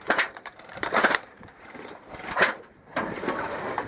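Sharp clicks and knocks of an airsoft M4 and its magazine being handled after the magazine has run empty: a few separate strikes about a second apart, then rustling from about three seconds in.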